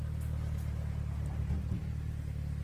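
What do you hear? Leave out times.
Outboard jet motor on a jon boat running steadily at idle, a low, even drone.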